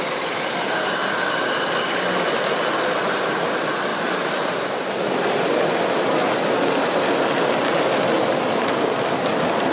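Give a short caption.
Small-scale garden-railway model locomotives running on their track.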